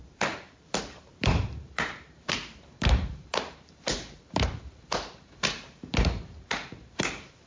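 Body percussion by two people: foot stomps on a wooden floor and hand slaps on the body in a steady three-beat pattern. A heavier low thud is followed by two sharper hits, about two hits a second.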